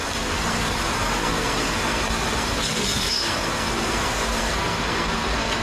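A cordless drill-driver spins up briefly, for about half a second, about halfway through, over a steady background hum.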